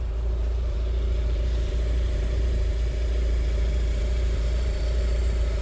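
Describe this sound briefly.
Lada XRAY's 1.6-litre 16-valve inline-four petrol engine idling steadily, heard from under the car.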